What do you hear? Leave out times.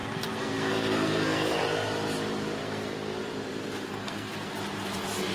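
A motor vehicle engine running at a steady pitch.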